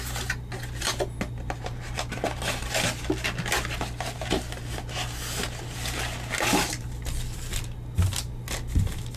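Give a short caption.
A cardboard trading-card box and its plastic-wrapped packs being opened and handled: irregular crinkling, tearing and sharp taps.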